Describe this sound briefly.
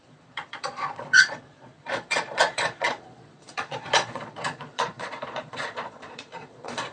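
Steel bar clamps on a wooden panel glue-up being worked by hand.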